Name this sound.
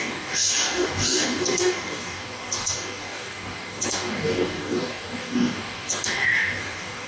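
computer mouse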